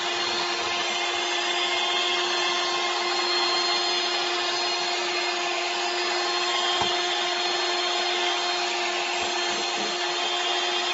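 Electric hand mixer running faintly and steadily at one speed, its beaters whipping toothpaste and water into foam in a stainless steel bowl.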